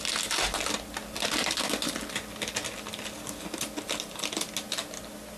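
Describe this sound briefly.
Foil wrapper of a Topps High Tek baseball card pack crinkling and tearing as it is handled and opened.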